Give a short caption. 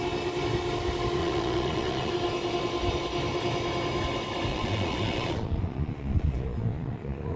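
Electric motor of a Bruno Out-Rider wheelchair lift whining steadily as it hoists a manual wheelchair up into a pickup's bed cap.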